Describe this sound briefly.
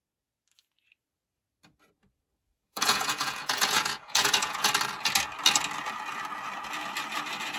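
Small plastic balls rolling and dropping through a plastic marble run, clicking and rattling against the chutes and funnel bowls. A few sharp clicks.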